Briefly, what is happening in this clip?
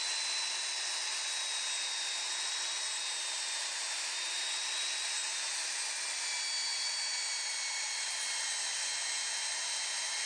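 Magnetic drill press boring through a steel angle with an annular cutter: a steady, loud motor whine over the hiss of cutting steel.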